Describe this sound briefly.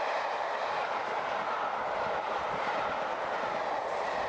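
Diesel-hauled passenger train passing at speed.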